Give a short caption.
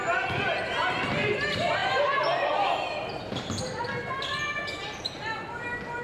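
A basketball dribbling on a hardwood gym floor during live play, with sharp bounces heard among indistinct voices of players and spectators calling out throughout.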